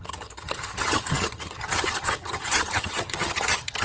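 Clear plastic packaging bag crinkling and rustling as hands grip it and pull it open, in a dense run of irregular crackles.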